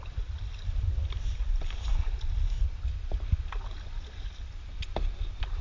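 Double-bladed paddles dipping and splashing as a tandem sit-on-top kayak is paddled, with a few sharp knocks spread through the strokes over a steady low rumble.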